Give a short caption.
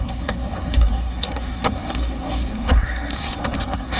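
Scattered clicks and taps of a T30 Torx bit turning in the steering-wheel airbag-pad bolts as they are loosened.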